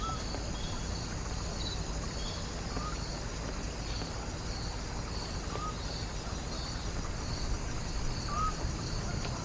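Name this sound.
wind and crickets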